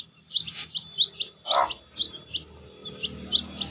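Domestic village chicks (ayam kampung) peeping: short, high cheeps repeated about three to four times a second. A single lower call comes about two seconds in, and a low hum starts near the end.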